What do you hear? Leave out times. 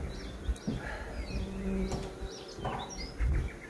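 Several wild birds singing and calling in mountain forest: scattered quick chirps and whistled notes.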